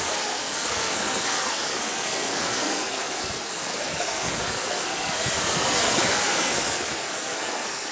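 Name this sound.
wind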